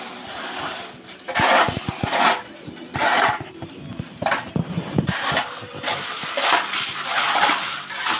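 Metal hand tools, a shovel and trowels, scraping and slapping through wet concrete in repeated short strokes, with a few knocks.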